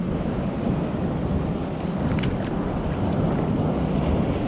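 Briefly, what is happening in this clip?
Steady wind and water noise around a kayak, with a few brief splashes and knocks as a tautog is gripped at the surface and lifted from the water by hand.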